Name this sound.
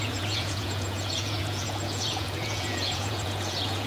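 birds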